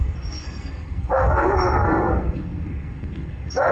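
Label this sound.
dog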